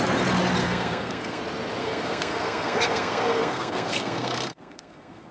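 Vintage taxi's engine running at the kerb, a steady low hum under general street noise, which cuts off abruptly near the end.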